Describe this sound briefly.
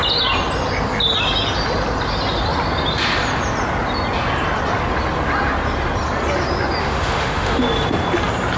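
Mallards on the water.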